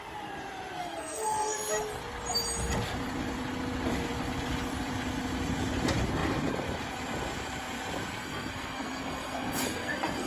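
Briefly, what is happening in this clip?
Mack LR garbage truck's diesel engine running with a steady hydraulic whine while the Labrie Automizer side-loader arm works the carts. Sharp air-brake hisses come now and then.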